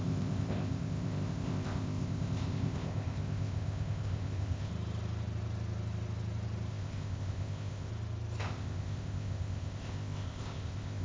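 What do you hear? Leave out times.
2004 Polaris Sportsman 600 ATV engine running steadily while plowing snow.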